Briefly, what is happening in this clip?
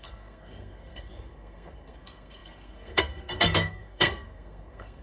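Cooking pot and dishes clanking against the stove and counter.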